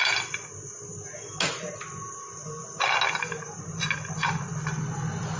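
Almonds and cashews poured from a small glass bowl clatter into a dry non-stick frying pan, a short loud rattle at the start. It is followed by a click and then a few lighter rattles and clicks as the nuts are shifted around the pan by hand.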